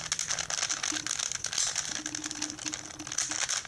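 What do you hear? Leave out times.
A 4x4x4 puzzle cube being turned by hand, its plastic layers clicking and scraping in runs of turns with brief pauses, as an edge-parity algorithm is worked through slowly.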